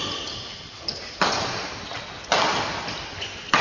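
Badminton rally: rackets striking the shuttlecock about once a second, each hit sharp and dying away in the echo of a large sports hall.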